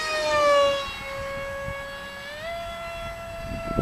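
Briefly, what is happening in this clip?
Electric motor and propeller of a foam scratch-built RC F-15 model whining steadily in flight.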